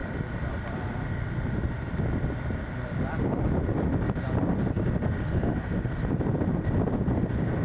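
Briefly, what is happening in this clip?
Motorcycle riding along a road: wind rushing over the microphone mixed with the engine and tyre noise, steady with small rises and dips in level.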